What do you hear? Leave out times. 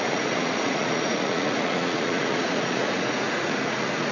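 5-axis CNC milling machine cutting the blades of a turbocharger compressor wheel under flood coolant: a steady, loud hiss of coolant spray and cutting, with a thin, high, steady spindle whine above it.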